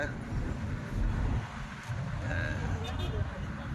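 Low steady rumble of a car's engine and road noise heard from inside the cabin as the car creeps along in traffic.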